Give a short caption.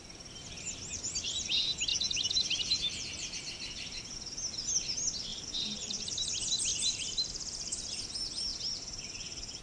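Chorus of several songbirds singing at once: overlapping quick chirps, trills and high buzzy phrases, one after another without a break.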